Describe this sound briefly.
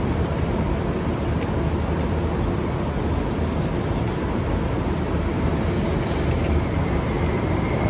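MTR electric trains running over the rails: a steady rumble of wheels on track.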